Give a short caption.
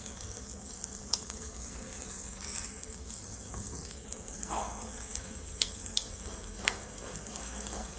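Buttered flour-tortilla chicken roll sizzling faintly in a frying pan.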